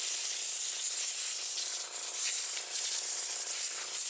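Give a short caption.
Compressed-air blow gun hissing as it blows dust out of a kotatsu heater unit's grille: long blasts broken by three brief releases.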